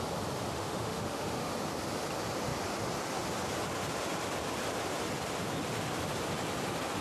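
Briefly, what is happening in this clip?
Ocean surf breaking continuously on the beach, a steady loud rush of waves, with wind buffeting the microphone.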